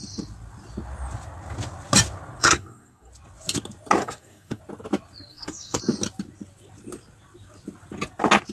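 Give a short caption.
Metal clicks and knocks from handling a steel engraver's vise as its jaw plate is set and a brass plate is clamped with a T-handle key.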